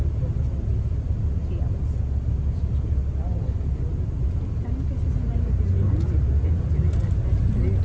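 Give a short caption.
Steady low rumble of a coach bus's engine and tyres on the road, heard from inside the passenger cabin, with quiet talking in the background.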